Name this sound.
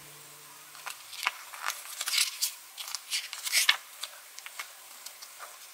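book pages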